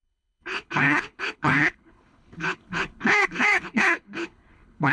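A series of loud duck quacks beginning about half a second in: four quick quacks, a short pause, then a longer run of about seven.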